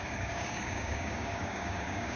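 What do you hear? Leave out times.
Steady outdoor background noise, a low rumble under a hiss.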